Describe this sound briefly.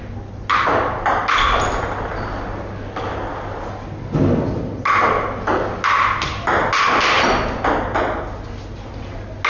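Table tennis ball clicking back and forth between paddles and table in several rallies separated by short pauses.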